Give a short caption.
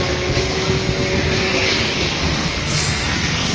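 Indonesian passenger train coaches rolling past on the track: a steady rumble of wheels on rails.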